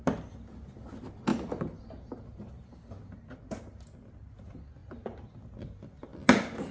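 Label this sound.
cordless drill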